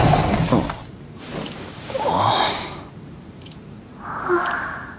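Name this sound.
sigh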